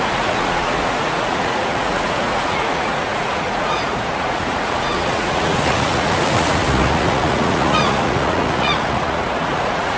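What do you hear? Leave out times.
Steady rushing of small sea waves washing in, with wind on the microphone.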